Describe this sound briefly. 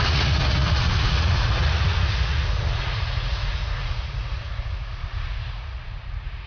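Airliner flying past at close range.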